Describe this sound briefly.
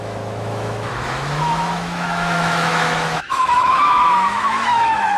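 Film car-chase soundtrack: car engines revving hard, their pitch climbing.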